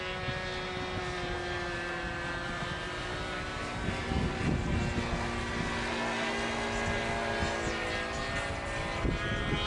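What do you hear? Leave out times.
NGH 9cc single-cylinder two-stroke gasoline engine of a radio-controlled model airplane in flight, its propeller buzz slowly rising and falling in pitch.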